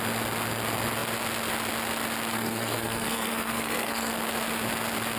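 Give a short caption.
Radio-controlled model airplane's motor and propeller droning steadily, heard through the onboard camera, with wind rushing over the microphone. A lower hum under the drone fades in and out several times.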